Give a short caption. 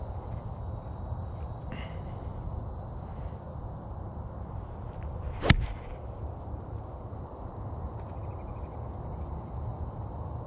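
A 3-iron striking a golf ball off the tee.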